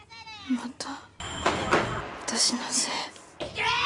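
A person's voice: a short high-pitched vocal sound that bends up and down in the first second, then a stretch of noisy sound, with speech starting near the end.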